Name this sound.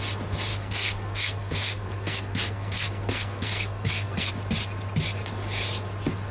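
paintbrush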